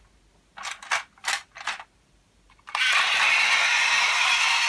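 Sharp plastic clicks and knocks as Plarail Airport Express toy train cars are set onto the plastic track. About two and a half seconds in, the battery-powered train's motor switches on and runs with a steady whir of its gears.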